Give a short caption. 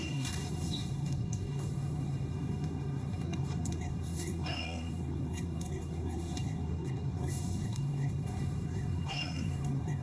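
Steady low machine hum with a faint quick series of high beeps, and occasional short plastic clicks and rustles as a drip set is fitted to an IV fluid bag and its line primed.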